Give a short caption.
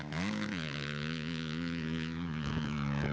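Motocross dirt bike engine revving.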